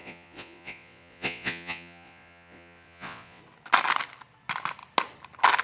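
Hands handling a small plastic Cube Cool Candy container: a few sharp plastic clicks and taps, then from about three and a half seconds in several louder handling noises, each lasting a fraction of a second, as the container is worked open.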